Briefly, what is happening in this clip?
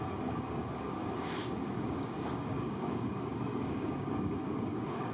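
Ex-Hannover Düwag TW6000 tram running along street track, heard from inside the driver's cab: steady wheel-on-rail rolling noise with clickety-clack over the rail joints.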